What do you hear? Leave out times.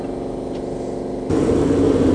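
Vapour blasting gun in an aqua blasting cabinet spraying water-and-media slurry at a metal water pump, a loud rushing hiss.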